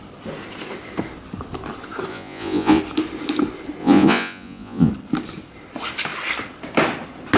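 Hard camera case being handled: a strap dropped in, the lid shut and its metal clasp fastened with a sharp click about four seconds in, then a loud knock near the end as the case is moved.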